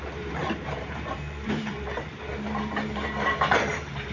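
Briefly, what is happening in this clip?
Heavy diesel machinery running.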